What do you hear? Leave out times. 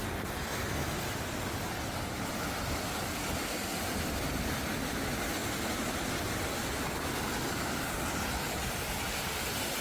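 Sea surf washing against a rocky shore, a steady rushing noise, with wind buffeting the microphone.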